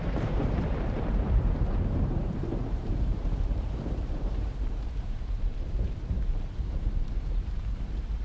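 A thunderclap just after the start that rolls away over the next few seconds, over steady rain with a low rumble underneath.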